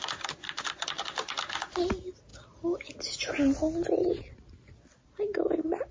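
A fast run of sharp clicks, about seven or eight a second, lasting about two seconds, followed by a few spoken words.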